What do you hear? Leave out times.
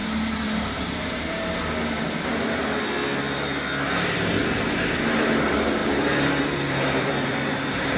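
Angle grinder with a cutting disc slicing through the steel along the back of a loader bucket's worn wear edge, a steady loud hiss of disc on steel with the motor's pitch wavering as it is worked along the cut.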